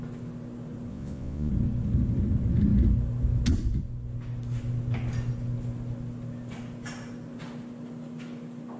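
A bicycle being taken out of a bench-mounted repair-stand clamp and moved: low knocking and rumbling as the frame is freed and lifted, with a sharp click near four seconds in, then scattered light clicks and rattles as the bike is wheeled away.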